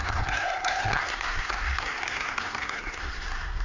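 Church congregation applauding, fairly faint and steady, with a brief call from a voice in the first second.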